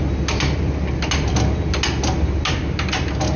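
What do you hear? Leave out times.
Irregular metallic clicking and clanking from work on an electric locomotive's bogie and brake gear, over a steady low hum.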